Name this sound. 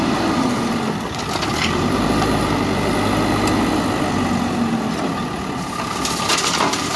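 backhoe loader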